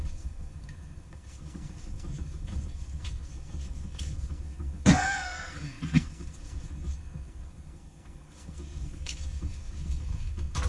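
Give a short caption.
Screwdriver work on a Holley 465 cfm four-barrel carburettor: scattered small metal clicks and scrapes over a low steady hum.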